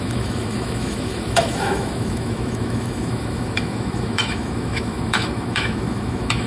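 A wooden spatula and metal spoon stirring and turning a vegetable-and-ham filling in a nonstick skillet, with sharp light clicks of the utensils against the pan about once a second.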